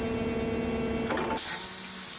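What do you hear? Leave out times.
Steady electric hum of an automatic pallet strapping machine and its conveyor line.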